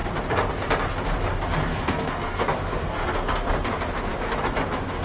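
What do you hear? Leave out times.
Whiteboard eraser rubbing across the board in repeated short strokes, wiping off marker writing.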